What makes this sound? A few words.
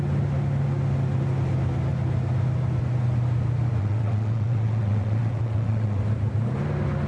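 airboat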